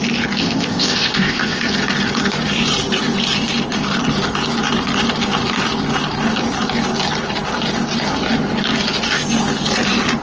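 Plastic measuring spoon stirring buttermilk and baking soda in a small glass bowl, with many light clicks of the spoon against the glass over a steady crackly fizz as the soda reacts with the buttermilk and turns it bubbly.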